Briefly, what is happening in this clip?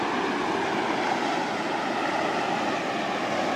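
Sea surf: waves breaking and washing up over sand and rocks at the water's edge.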